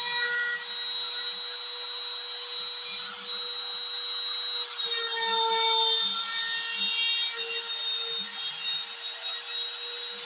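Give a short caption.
Compact trim router, used as the spindle of a homemade CNC router, running at high speed with a steady high whine as its bit carves into MDF board. The whine dips slightly in pitch several times as the bit takes load, with rough cutting noise underneath.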